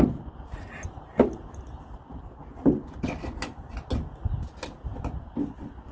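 A string of irregular light clicks and knocks from a plastic truck tail light assembly being worked loose and handled as it is pulled out of its housing.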